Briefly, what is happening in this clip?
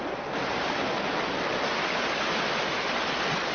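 Steady rush of a small river in spring flood pouring in white-water rapids over stepped dolomite ledges.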